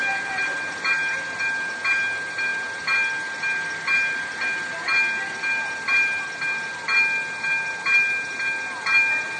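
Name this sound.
crossing bell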